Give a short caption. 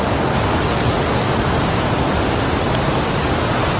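A steady, even rushing noise with no distinct events.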